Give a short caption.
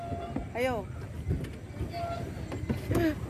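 Indistinct, distant voices and calls over a steady low rumble.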